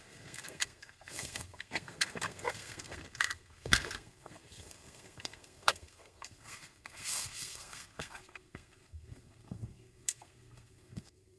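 Handling noise as cloth drawstring bags are filled with headphones, a charger and cables: fabric rustling with irregular small clicks and knocks, dying away near the end.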